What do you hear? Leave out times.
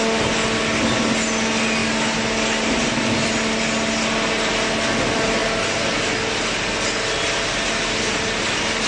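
Automatic horizontal paper baler running: steady machinery noise from its hydraulic pump and motor, with a whine at several pitches that fades and comes back now and then.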